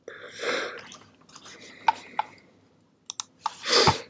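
A few quiet clicks like a computer mouse being pressed, with soft short noises between them and a louder one at the end.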